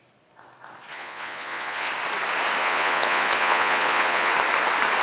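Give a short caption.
A large congregation applauding.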